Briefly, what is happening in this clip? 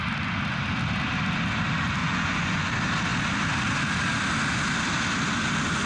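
Twin turbofan engines of a Fuji Dream Airlines Embraer regional jet running loud during the landing rollout. A steady roar with a whine that falls slowly in pitch as the aircraft decelerates past.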